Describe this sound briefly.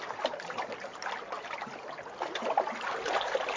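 Swimming-pool water lapping and trickling at the pool edge: a steady run of small splashes, plinks and gurgles.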